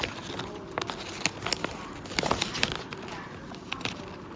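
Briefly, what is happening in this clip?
Paper instruction leaflet rustling and crinkling as it is unfolded and handled, with scattered small clicks and taps throughout.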